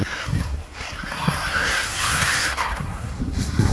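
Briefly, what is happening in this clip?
Xray XB8E 1/8-scale electric buggy's brushless motor whining, rising and falling in pitch as the buggy speeds up and slows through the corners. Irregular low gusts of wind buffet the microphone underneath.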